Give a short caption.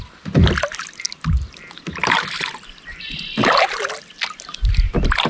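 Kayak paddle strokes in calm lake water.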